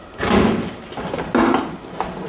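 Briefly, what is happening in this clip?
Irregular knocks, clinks and a brief rustle of hard objects and cables being handled and set down, with quieter gaps between.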